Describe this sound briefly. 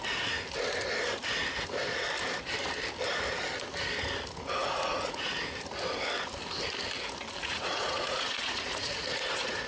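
A cyclist breathing hard in quick, rhythmic pants from the effort of pedalling up a steep hill.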